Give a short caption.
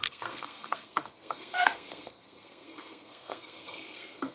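Plastic toddler toilet-seat insert being handled and set onto a toilet: scattered clicks and knocks of plastic.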